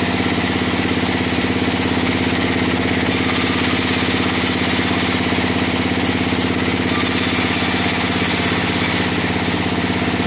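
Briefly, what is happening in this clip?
Large log band sawmill running while sawing a log into boards: a steady drone from its drive.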